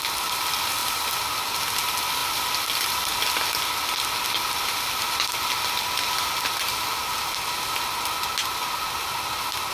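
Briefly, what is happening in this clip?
Breakfast sausage sizzling in a frying pan over a small gas canister stove, a steady crackling hiss with scattered sharp pops and a faint steady tone underneath.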